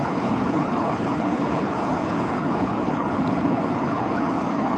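Steady road traffic noise from the street: the fire engine's diesel running as it moves through the intersection, blended with the general rumble of city traffic, with no clear siren wail.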